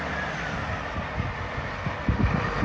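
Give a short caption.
Renault garbage truck's 11.1-litre diesel engine running as the truck drives across the yard and comes toward the microphone.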